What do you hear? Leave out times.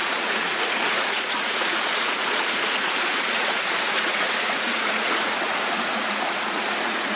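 A shallow stream rushing over flat rock ledges and small cascades: a steady, even sound of running water.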